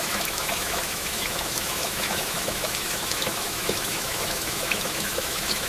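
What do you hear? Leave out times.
River rapids.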